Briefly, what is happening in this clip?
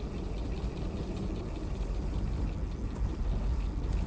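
Steady low rumble of wind rush and tyre noise at speed, with a fainter hiss above it.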